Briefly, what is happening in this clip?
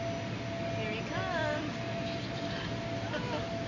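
Steady drone of electric air blowers keeping inflatables up, with a low hum and a constant thin whine throughout, under the distant voices of children at an indoor inflatable play centre.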